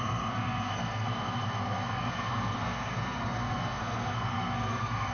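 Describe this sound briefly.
Handheld electric heat gun blowing steadily, with a faint high whine over the rush of air.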